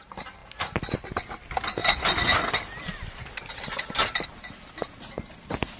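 Bullock cart drawn by a pair of bullocks moving along a dirt track: metallic clinking and rattling with scattered knocks from the cart and yoke fittings, loudest about one and a half seconds in.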